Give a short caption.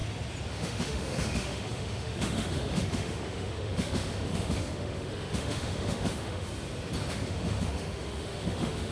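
Container freight train passing close by: a heavy steady rumble with the wagons' wheels clattering over the rail joints.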